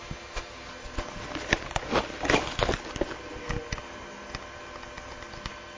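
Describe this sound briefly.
Irregular clicks, taps and knocks of hands working on a dirt bike's plastic bodywork and fittings, over a faint steady hum.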